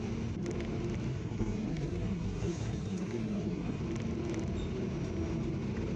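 New York City subway train running at speed, heard from inside the car: a loud, steady rumble of wheels on rail with a steady motor hum, which settles just after a short rising whine at the start.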